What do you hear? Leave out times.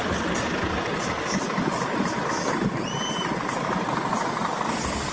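Heavy Scania truck's diesel engine running steadily as the truck rolls slowly past.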